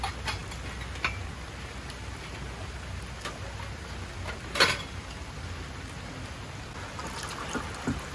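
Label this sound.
rain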